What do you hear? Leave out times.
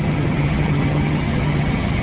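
Diesel engines running steadily: a Valtra N143 tractor idling with a Hitachi Zaxis 210 LC excavator working its boom, a low drone with a faint steady whine and no distinct knocks.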